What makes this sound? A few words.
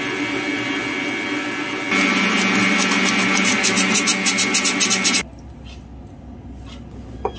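flour sifter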